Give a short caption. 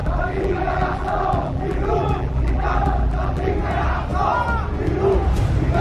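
Large crowd of marchers shouting and chanting slogans, many voices in repeated phrases, over a steady low rumble.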